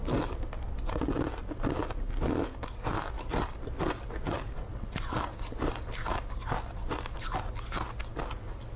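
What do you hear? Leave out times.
A person crunching and chewing hard frozen ice in the mouth: dense, irregular crackling crunches.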